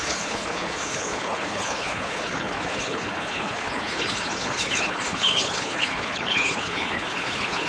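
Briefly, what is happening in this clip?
A flock of American robins calling, many short chirps scattered throughout over a steady background hiss.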